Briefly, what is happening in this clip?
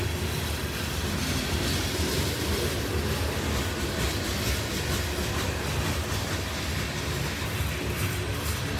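Loaded coal hopper cars of a freight train rolling past: a steady rumble and clatter of steel wheels on the rails.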